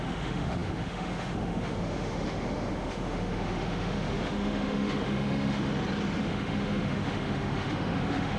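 ST44 (Soviet M62) diesel locomotive's two-stroke V12 diesel engine running steadily with a deep drone as the locomotive rolls past hauling a train. Scattered sharp clicks come from the wheels on the rails.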